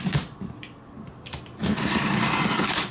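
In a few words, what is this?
box cutter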